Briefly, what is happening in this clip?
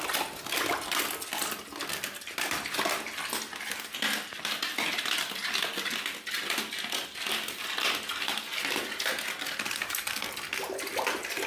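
Two pigs eating watery slop with vegetable pieces from a trough: a steady run of irregular wet slurps, chomps and splashes.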